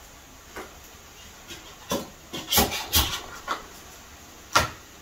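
Light handling noises of a cardboard box and its foam insert: a few scattered soft taps and rustles, busier around two and a half seconds in, with one sharper tap about four and a half seconds in.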